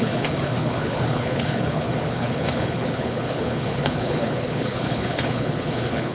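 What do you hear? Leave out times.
Steady hum of commercial kitchen ventilation, with occasional sharp metallic clicks of steel tongs against a sauté pan and plate as pasta and seafood are plated.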